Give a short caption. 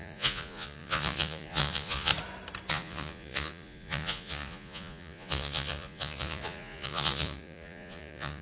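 Typing on a computer keyboard.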